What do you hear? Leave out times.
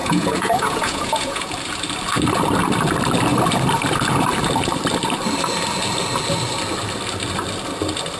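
Scuba diver's exhaled air bubbling out of a regulator, heard underwater.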